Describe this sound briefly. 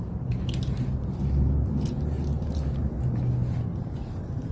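Handling noise and footsteps on a steel fire escape: a steady low rumble with scattered light clicks and knocks, irregularly spaced.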